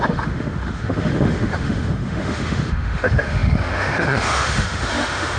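Kawasaki Bayou KLF400 ATV's single-cylinder four-stroke engine running as the quad is ridden, its pitch rising and falling around the middle. Wind buffets the microphone throughout.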